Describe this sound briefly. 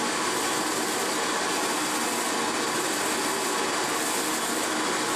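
UV flatbed inkjet printer running a print job: a steady mechanical whir and hiss from the machine.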